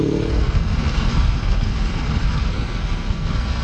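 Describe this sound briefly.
Motorcycle engine heard from the rider's own camera while riding, with road and wind noise.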